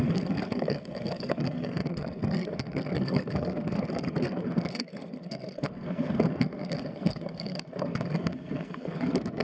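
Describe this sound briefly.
Mountain bike ridden fast along a dirt forest singletrack: a rough, uneven rumble from the tyres and bike over the ground, with frequent rattles and clacks as it hits bumps.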